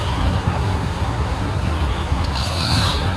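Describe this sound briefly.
Woodland ambience.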